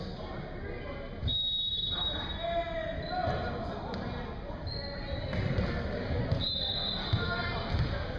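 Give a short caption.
Busy gymnasium ambience: a murmur of voices echoing in the large hall, with balls bouncing on the hardwood floor.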